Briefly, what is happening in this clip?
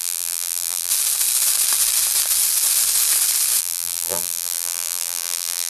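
Thick elk steak searing in hot fat in an enamelled pan.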